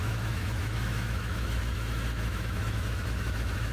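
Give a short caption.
Suzuki GSX1100S Katana's air-cooled inline-four engine idling in neutral at around 2,000 rpm, a steady even running note.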